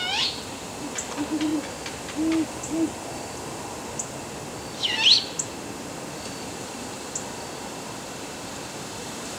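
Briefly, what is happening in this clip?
Great horned owls hooting to each other.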